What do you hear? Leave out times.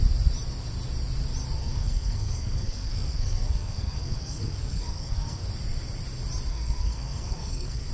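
Steady high-pitched drone of insects, held on two even pitches throughout.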